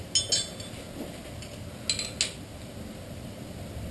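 Light metallic clinks of hand tools, a spanner and feeler gauges, being handled: a faint click about half a second in and two sharper chinks a little after two seconds.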